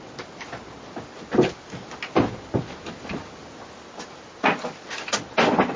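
Irregular wooden knocks and clunks from an armful of old, weathered floorboards being carried across a barn loft's plank floor, with footsteps on the boards. The two loudest clunks come about four and a half and five and a half seconds in.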